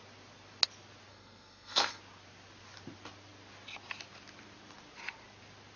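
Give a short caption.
Husky and ferret at play: scattered short clicks and knocks.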